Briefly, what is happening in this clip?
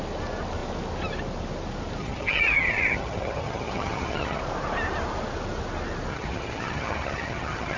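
Geese honking.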